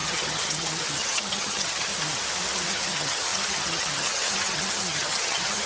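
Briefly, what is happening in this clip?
Steady rain falling, an even hiss of drops, with a faint low wavering hum underneath.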